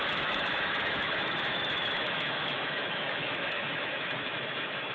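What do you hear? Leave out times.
Homemade gas turbine engine on a pocket bike running steadily with a loud rushing whine.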